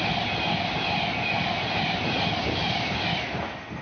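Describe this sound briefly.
Electric passenger trains passing at speed on an overhead-electrified line.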